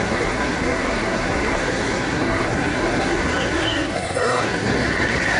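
Steady wind and road noise from a motorcycle being ridden at about 55 km/h. A short vehicle horn toot sounds about four and a half seconds in.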